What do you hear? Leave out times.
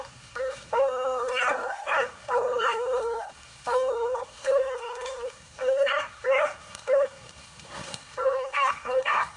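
Beagles baying while running a rabbit: a string of short chops and longer drawn-out bawls at a steady pitch.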